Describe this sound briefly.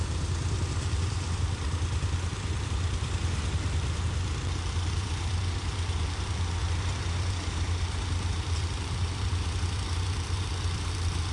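Diesel engines of parked track-maintenance machines idling: a steady low drone that does not change.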